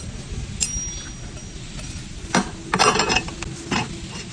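Metal clinks from a steel disc brake rotor and a hex key being handled on an e-bike's hub motor: a light click about half a second in, a sharp clink a little past halfway, then a short rattling run of clinks right after, with a last softer one near the end.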